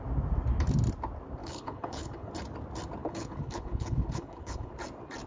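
Ratchet wrench clicking, about three or four clicks a second, starting about a second in, as a 10 mm bolt is backed out.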